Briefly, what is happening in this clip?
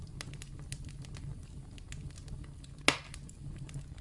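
Wood campfire crackling.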